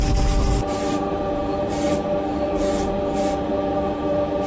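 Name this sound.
spray can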